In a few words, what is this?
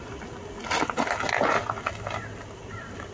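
bird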